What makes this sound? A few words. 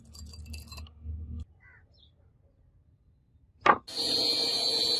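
angle grinder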